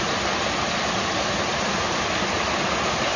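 Small waterfall pouring over rock into a pool: a steady rush of falling water.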